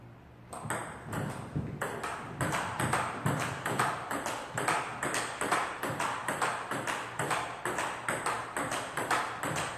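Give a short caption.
Table tennis rally.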